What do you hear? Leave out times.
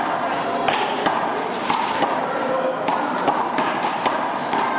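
Handball rally: the small rubber ball slapping hard off players' hands and the court walls in a quick, irregular string of sharp smacks, echoing in the walled court over a steady background noise.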